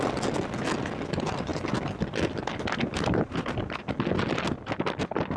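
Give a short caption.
Dense crackling, rubbing noise from a badly placed microphone in the cabin of a Porsche 991.2 GT3 at speed on track, with no clear engine tone coming through.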